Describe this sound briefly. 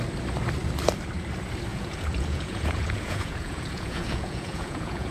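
Wind rumbling on the microphone.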